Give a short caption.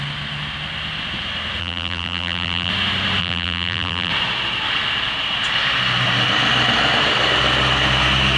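Heavy truck pulling a trailer drives past under power.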